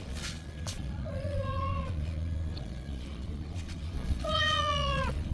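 Cats meowing twice: a short meow about a second in, then a longer, louder one that falls in pitch about four seconds in. The cats are begging for food held above them.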